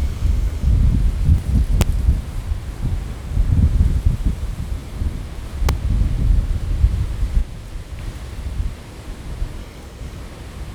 Ctra. las Meleguinas, Las Meleguinas, Las Palmas, Spain - The storm ema inside and outside of the house
the local tv news and howling of the wind outside the house.
2 March 2018, ~19:00